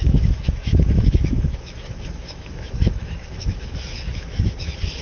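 Wind gusting on the microphone in low, uneven buffets that die down about two seconds in, with faint calls from a flock of seabirds on the water.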